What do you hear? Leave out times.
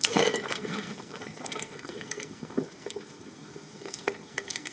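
Close-miked mouth sounds: soft chewing and lip smacking with scattered small clicks.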